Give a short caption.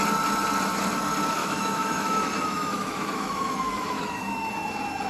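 Small mill-drill spindle and motor running at its top speed of 1800 RPM with a steady whine.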